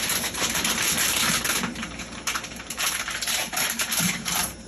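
A small dog's claws clicking and tapping irregularly on a tile floor as it moves about. The clicks thin out near the end.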